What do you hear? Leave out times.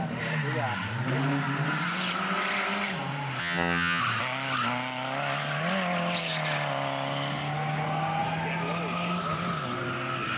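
Car engines on a race circuit, the engine note repeatedly dropping and climbing again as the cars brake and accelerate, with tyre noise and people talking.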